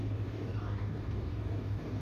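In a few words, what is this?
bird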